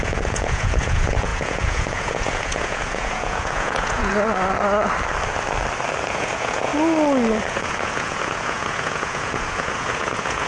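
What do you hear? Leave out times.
Typhoon rain falling steadily on leaves and ground.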